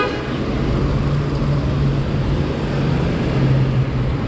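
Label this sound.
car horn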